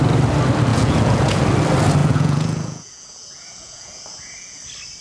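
Street traffic, with motorcycle and car engines running, fades out about two and a half seconds in. It leaves faint, steady insect trilling.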